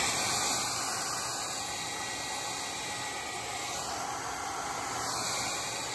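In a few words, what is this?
hair dryer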